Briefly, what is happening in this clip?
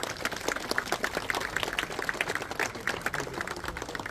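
A large crowd applauding.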